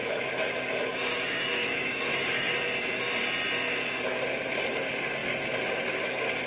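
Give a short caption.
Small motor and gears of the toy train on a Lionel 100th Anniversary alarm train clock, running with a steady mechanical sound.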